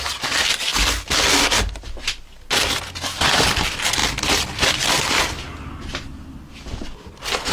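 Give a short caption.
Handling noise: uneven bursts of rustling and tearing, like paper or tape being worked by hand, with scattered light knocks.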